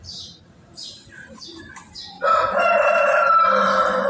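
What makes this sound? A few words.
rooster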